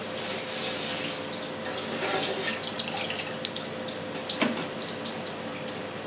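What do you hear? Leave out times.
Whey trickling and splashing as cheese curds are scooped from a stainless-steel vat into a plastic mould and drain through a perforated steel tray. Now and then the scoop knocks or scrapes against the steel.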